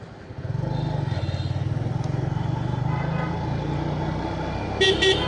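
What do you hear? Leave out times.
TVS Metro Plus 110 cc single-cylinder motorcycle engine running on the road.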